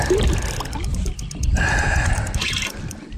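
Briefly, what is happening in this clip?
Water sloshing and splashing with irregular dull knocks against a small boat's hull while a hooked barramundi is fought close to the boat.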